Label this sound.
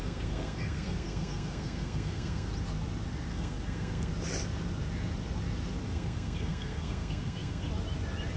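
ambience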